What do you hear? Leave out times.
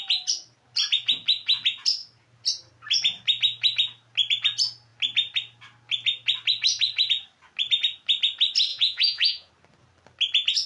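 Songbirds in an aviary chattering.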